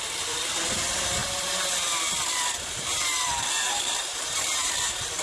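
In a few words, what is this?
angle grinder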